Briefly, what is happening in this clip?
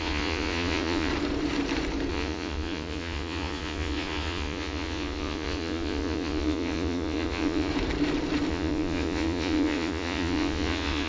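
Bicycle riding along a path, heard from the rider.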